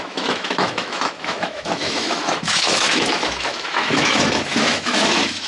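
Footsteps crunching and scraping over loose broken rock, with stones clattering; the crunching gets busier and louder about three seconds in.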